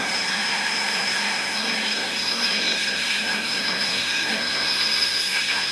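BB18¼ class 4-6-2 steam locomotive standing with steam up, giving off a steady hiss of escaping steam with a thin high whistling tone and a low steady hum underneath.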